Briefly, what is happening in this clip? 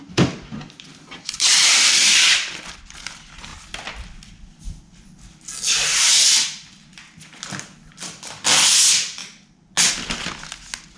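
Packaging being torn open.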